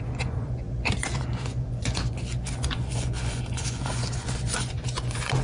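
Magic: The Gathering cards being handled and sorted in the hands: faint sliding rustle with a few light clicks scattered through, over a steady low hum.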